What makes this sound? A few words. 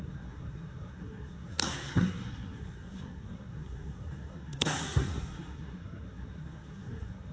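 martial artist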